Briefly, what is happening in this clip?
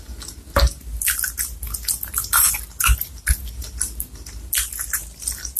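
A metal spoon clinks and scrapes against a ceramic plate while scooping small chicken meatballs in chili broth. The irregular sharp clinks are interspersed with close-miked chewing and wet mouth sounds.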